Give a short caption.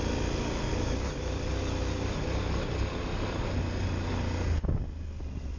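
Yamaha Super Tenere's parallel-twin engine running under load on a dirt road, its pitch repeatedly climbing as it accelerates.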